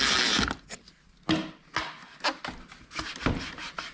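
Cordless driver spinning a worm-drive hose clamp screw loose for about a second. Then a few sharp knocks and clicks with light rubbing as the loosened rubber air intake hose is worked off.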